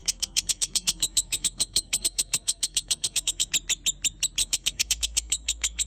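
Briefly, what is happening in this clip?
Lovebird ngekek.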